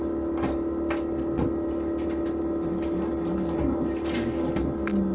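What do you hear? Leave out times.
Steady machine hum with a strong, even tone, over scattered clicks and rustles of papers and binders being handled on a table.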